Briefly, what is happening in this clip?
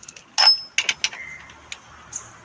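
Socket ratchet wrench clicking as it turns the bolts of a JCB 3DX transmission charge pump.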